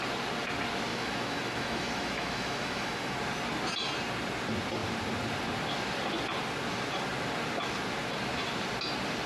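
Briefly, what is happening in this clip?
Steel transmission parts clinking and knocking against each other and the case as the internals of a Ford MT82 six-speed manual transmission are worked loose by hand. Scattered light clicks.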